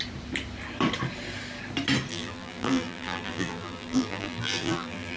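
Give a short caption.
Forks and spoons clinking and scraping against bowls as two people eat noodle soup: many short, sharp clinks at irregular intervals.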